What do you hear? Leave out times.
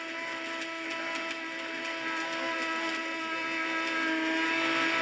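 High-powered countertop blender running at full speed with a steady motor whine, grinding a tape measure whose pieces rattle in the jar.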